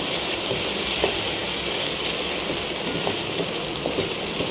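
Thick masala paste frying in oil in a pan while a spatula stirs it: a steady sizzle with a few light scrapes. The paste is being cooked until the oil separates.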